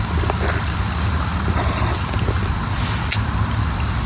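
Low steady outdoor rumble with a single sharp crack about three seconds in, a pop from the wood campfire.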